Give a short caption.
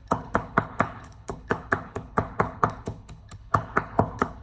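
Steel cleaver rapidly chopping tomatoes on a wooden cutting board.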